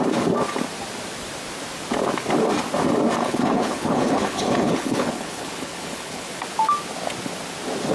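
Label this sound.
footsteps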